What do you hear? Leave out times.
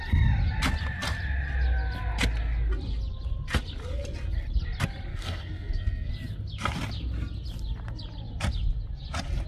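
An animal calling.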